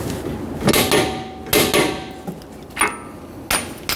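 Click-type torque wrench and socket on a CV axle nut: a handful of sharp metallic clicks and clinks, a couple with a brief ring, as the nut is brought to its 217 ft-lb setting and the wrench and socket come off.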